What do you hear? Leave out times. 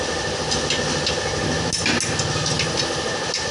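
Light, irregular metal taps and clinks of hand tools working a dented motorcycle wheel rim as it is straightened and trued.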